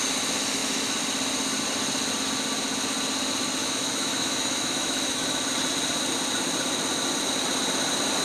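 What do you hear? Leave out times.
PKP Intercity EU07 electric locomotive pulling away from a station with its passenger train.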